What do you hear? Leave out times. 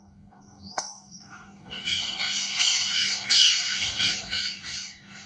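High-pitched wild animal calls.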